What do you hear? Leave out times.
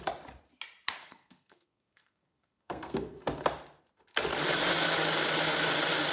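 Countertop blender running at high speed, blending a thick herb and hemp seed dressing.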